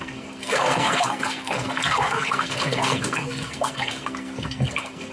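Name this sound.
washing machine water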